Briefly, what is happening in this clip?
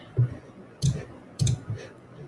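Computer mouse clicking.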